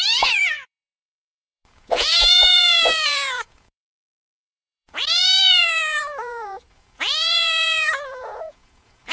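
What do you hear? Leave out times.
Domestic cats yowling and caterwauling in a fight.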